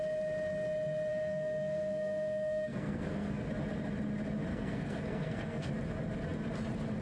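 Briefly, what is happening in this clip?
Electric tram running along the line.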